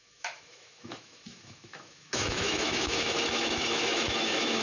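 A few light knocks as the mixer-grinder jar and lid are handled on the base, then the mixie motor switches on about two seconds in and runs loud and steady, its blades grinding a dry masala of coconut, whole spices and poppy seeds to powder with no water yet added.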